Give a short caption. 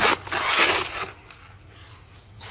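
Gloved hands pressing and scraping loose potting soil into a soft black plastic nursery pot around a transplanted seedling: short bouts of rustling, crumbling scrapes that come and go in four bunches with quiet between.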